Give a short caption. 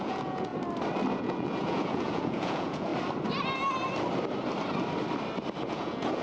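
Firecrackers crackling continuously in a dense run of small pops, with people's voices calling out over them.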